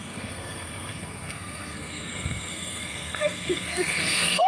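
Small electric motor of a toy RC helicopter whining in flight, its pitch stepping up and down a little as the throttle changes. It grows louder near the end, where a short loud shout cuts in.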